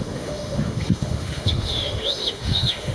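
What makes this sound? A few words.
birds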